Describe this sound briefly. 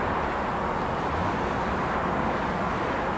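Steady engine noise at an airport, an even rush with no rise or fall in level.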